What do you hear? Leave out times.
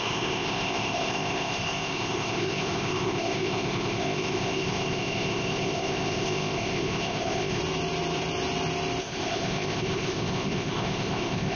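Concrete mixer truck running steadily with its drum turning while it discharges wet concrete down the chute.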